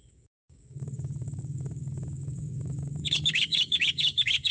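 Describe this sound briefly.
Sooty-headed bulbul (kutilang) lure recording.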